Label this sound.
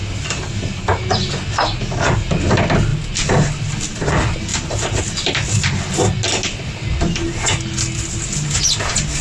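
handling knocks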